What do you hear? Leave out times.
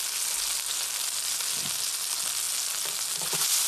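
Beef striploin steak searing over high heat in a pan of hot fat, sizzling loudly.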